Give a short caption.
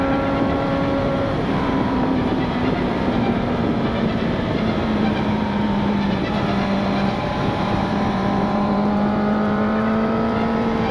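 Honda CB650R's inline-four engine through a full Akrapovic exhaust, heard while riding at speed with wind rush. The engine note falls and rises with the throttle, shifting abruptly a few times.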